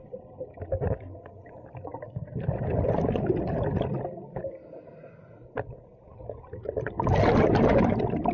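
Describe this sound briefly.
A scuba diver breathing through a regulator underwater.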